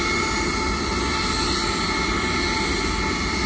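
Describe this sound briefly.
Boeing 747-400 Dreamlifter's jet engines running at idle on the ground, a steady whine of several high tones over a rushing hum.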